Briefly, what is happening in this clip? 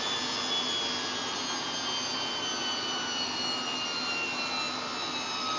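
Samsung WF8804RPA washing machine's drum spinning at 800 rpm during the rinse's interim spin, with a steady motor whine.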